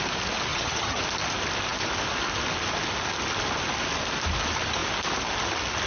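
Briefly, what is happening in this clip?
Steady rain falling, an even hiss of rainfall throughout.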